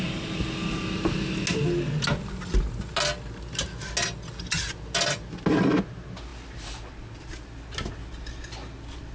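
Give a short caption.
Small hard objects being handled and set down: an irregular string of sharp clicks and clinks.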